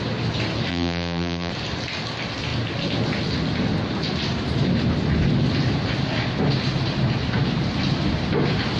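Steady rain pouring onto a wet street and paved yard, a dense hiss with scattered sharper drips and splashes. A low rumble swells around the middle.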